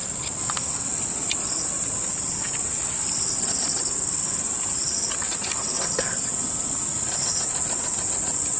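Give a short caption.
Steady high-pitched drone of insects.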